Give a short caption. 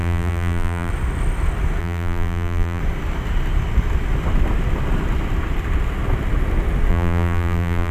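Steady rumble of a vehicle on the move, mostly wind and road noise on the microphone, with no clear engine note standing out.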